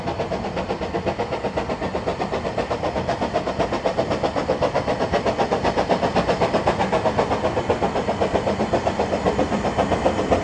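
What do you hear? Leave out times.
A double-headed narrow-gauge steam train, a Hunslet saddle tank piloting a Double Fairlie locomotive, is working hard with its carriages.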